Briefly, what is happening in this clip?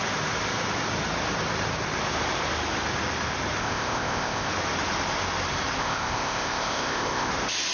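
Cappellotto CapStreet road vacuum truck working.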